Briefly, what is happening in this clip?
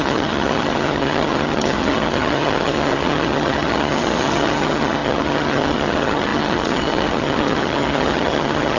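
Steady road and engine noise inside a moving car's cabin, a constant drone with no breaks.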